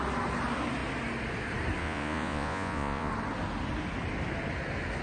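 Steady road traffic noise from cars passing on the road alongside, with wind rumbling on the microphone.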